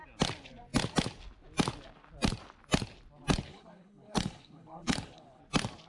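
Semi-automatic carbine firing a string of about eleven single shots at a steady pace, roughly one every half second to second. The string stops about five and a half seconds in.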